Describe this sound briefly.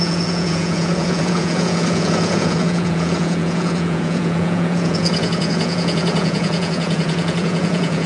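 A machine or engine running steadily with a constant low hum.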